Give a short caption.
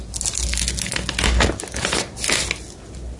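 A hand-made paper bag sealed with tape being torn open by hand: irregular crinkling and tearing of paper and tape.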